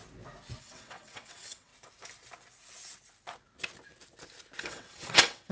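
Sheets of paper rustling and sliding against each other as they are leafed through and one is pulled from the stack, with a louder crisp rustle about five seconds in.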